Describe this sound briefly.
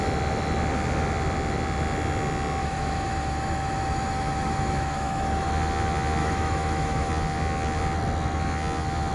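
Motor and propeller of a Super Cub LP radio-control model plane running in flight, heard from a camera mounted on the plane, with wind rushing over the microphone. The motor's pitch slowly rises and falls with the throttle, over a constant high tone.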